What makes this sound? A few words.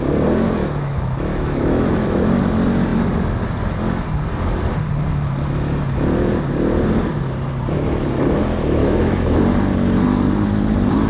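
dirt bike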